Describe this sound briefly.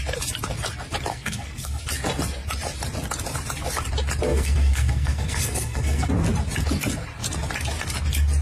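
Golden snub-nosed monkey eating fruit close up: irregular sharp clicks and smacks of chewing over a low steady rumble.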